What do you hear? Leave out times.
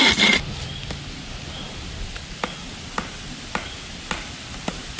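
Wooden-frame buck saw cutting through a log in quick back-and-forth strokes, with a steady high ringing note under the strokes.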